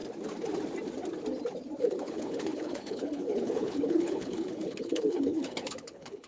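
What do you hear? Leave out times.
A loft full of Birmingham Roller pigeons cooing together, a continuous murmur of overlapping coos.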